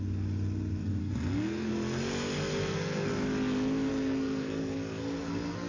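Holden LJ Torana drag car's engine idling at the start line, then revving hard as it launches about a second in and accelerating down the strip at high revs. The engine note drops away near the end.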